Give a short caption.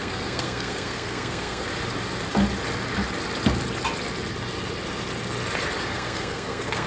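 Ground beef sizzling in a frying pan as it is stirred with a silicone spatula.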